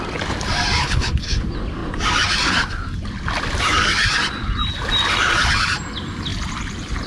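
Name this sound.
fishing reel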